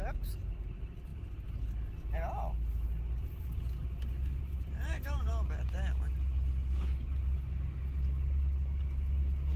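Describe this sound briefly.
Steady low rumble of a car's engine and tyres, heard from inside the cabin as it drives slowly along a paved road.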